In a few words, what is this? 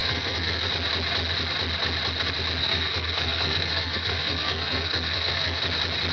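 motorcycle engine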